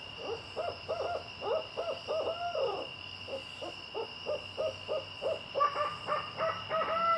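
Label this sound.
owl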